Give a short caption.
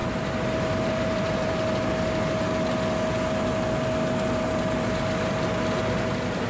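2012 John Deere S660 STS combine's diesel engine and machinery running steadily.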